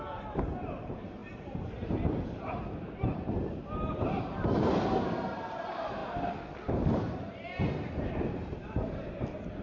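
Several thuds of wrestlers' bodies hitting a wrestling ring's mat during grappling and pin attempts, with voices in the background.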